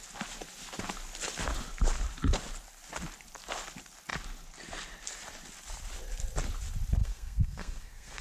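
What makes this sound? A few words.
footsteps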